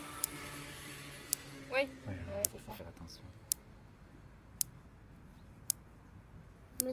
Electrical fence near a pedestrian way. A young child is astonished of my recording.
Ottignies-Louvain-la-Neuve, Belgium, 11 March 2016, ~20:00